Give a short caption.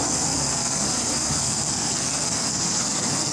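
A steady, high-pitched drone of insects.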